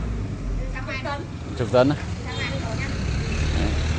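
A vehicle engine running steadily nearby, a low even hum.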